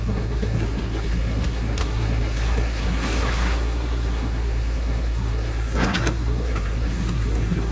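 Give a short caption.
A New Holland excavator's engine running steadily under the rush of water pouring through a breach in a beaver dam. A few knocks and crunches come through.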